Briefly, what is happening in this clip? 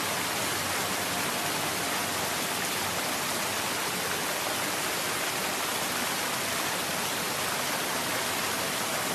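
Steady rush of a small garden stream running over rocks, an even splashing hiss.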